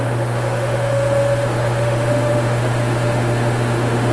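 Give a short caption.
Electrolux LWI13 washing machine running in its drain stage.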